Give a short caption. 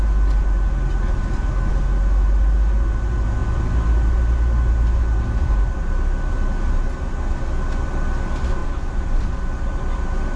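Interior noise of a double-decker city bus on the move, heard from the upper deck: a steady low rumble of engine and road.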